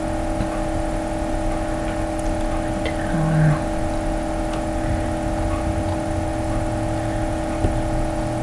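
Steady background hum with a few fixed tones, a brief low hum about three and a half seconds in, and a single click near the end.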